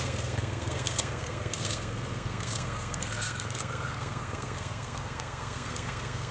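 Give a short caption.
Outdoor ambience.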